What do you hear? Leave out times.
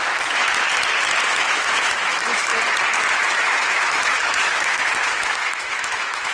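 Audience applauding.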